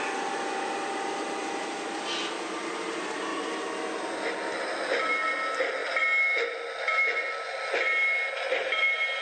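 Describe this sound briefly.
O-scale model steam locomotive running.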